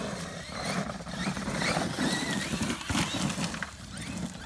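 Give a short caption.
Cen Reeper 1/7-scale RC monster truck driving hard over loose dirt: its electric motor whines, rising and falling in pitch with the throttle, over the crunch of the tires on gravel.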